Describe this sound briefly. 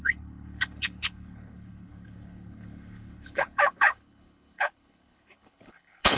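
Young wild turkeys (jakes) calling in short separate bursts over a low steady hum that fades out.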